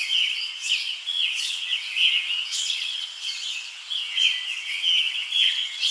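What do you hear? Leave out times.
Songbirds chirping and singing, many short calls and trills one after another.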